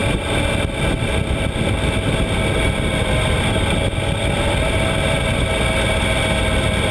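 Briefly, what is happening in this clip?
Yamaha XT1200Z Super Ténéré's parallel-twin engine running while riding, under heavy wind rush on the camera microphone. The engine pitch rises and falls with the throttle through the bends.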